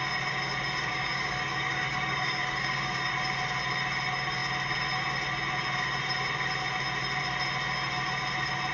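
Small gamma-type Stirling engine with a graphite power piston in a polished brass sleeve, running fast at about 1,100 to 1,200 rpm and still slowly speeding up: a steady mechanical hum.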